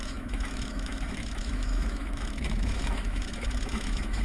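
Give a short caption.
Off-road 4x4's engine running as the vehicle drives over a rough dirt trail, with scattered knocks and rattles.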